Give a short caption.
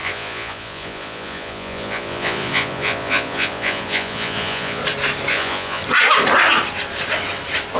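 Finnish Lapphunds barking in play: a quieter start.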